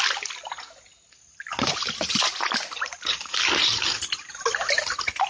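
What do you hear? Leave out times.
Shallow swamp water splashing and sloshing in irregular bursts.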